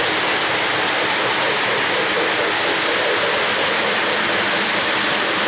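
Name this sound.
model train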